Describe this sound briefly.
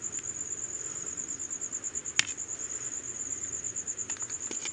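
Hand-eating sounds of rice and mutton curry.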